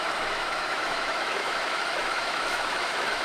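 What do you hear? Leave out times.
Traxxas TRX-4 crawler's electric motor and gearbox whining steadily under load as it tows two RC trucks along asphalt, with the wheels rolling on the pavement.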